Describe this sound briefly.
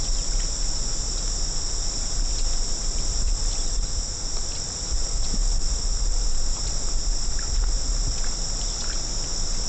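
A steady, high-pitched chorus of insects chirring without a break, with an uneven low rumble underneath.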